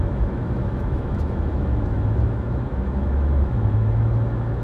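Car engine and tyre noise heard from inside the cabin while driving slowly, a low hum that shifts in pitch a few times. A sharp click comes right at the end.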